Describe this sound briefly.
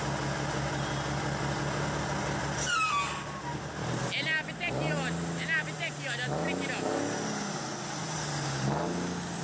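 Straight-piped Cummins L10 diesel in a Leyland truck, loud, revved again and again, its pitch climbing and falling.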